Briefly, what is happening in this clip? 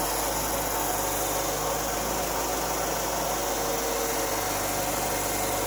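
Diamond Laser Speedster XL wet band saw, its water-fed diamond blade grinding through thick glass as an ashtray is fed through to cut out a disc. A steady rasping grind with a whine that wavers up and down in pitch as the glass is pushed and turned.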